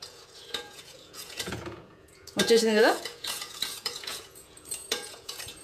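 Steel spoon stirring milk in a stainless steel bowl to dissolve sugar, with repeated scraping and clinking against the bowl. A brief voice sound, the loudest moment, comes about halfway through.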